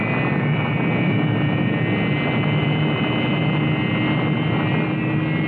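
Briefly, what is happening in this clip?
Spaceship rocket engines firing for lift-off: a loud, steady rush of noise with a high whine over a low hum.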